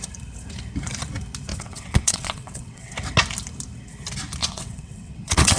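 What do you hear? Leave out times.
Sticky homemade glue slime being kneaded and stretched by hand, giving sharp clicking and crackling pops.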